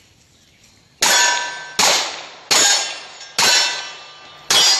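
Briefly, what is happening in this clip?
A shot-timer start beep.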